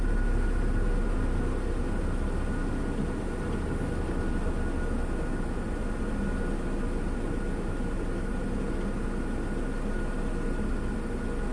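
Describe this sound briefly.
Steady low rumble of an idling car engine, heard from inside the cabin.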